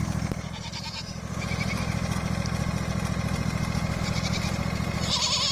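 Riding lawn mower's engine running steadily, with Nigerian Dwarf goats bleating: a short bleat at the start and a louder, wavering one about five seconds in.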